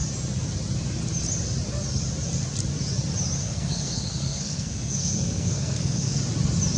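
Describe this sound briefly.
Outdoor ambience.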